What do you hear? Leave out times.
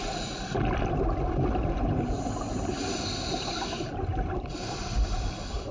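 Underwater sound of scuba divers breathing through their regulators.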